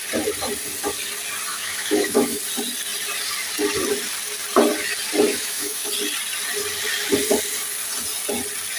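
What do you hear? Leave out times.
A metal spatula stirring and scraping ridge gourd and potato pieces in a blackened karahi, in irregular strokes, over the steady sizzle of the vegetables frying in oil.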